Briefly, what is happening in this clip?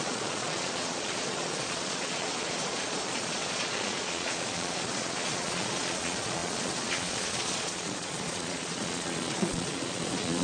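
Monsoon thunderstorm: steady rain falling.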